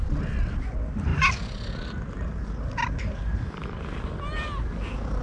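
Domestic cats meowing: three short meows about a second and a half apart, over a steady low rumble.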